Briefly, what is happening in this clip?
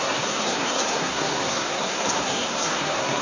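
River water flowing over rocks, a steady continuous rush.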